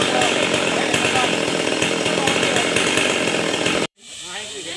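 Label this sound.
chainsaw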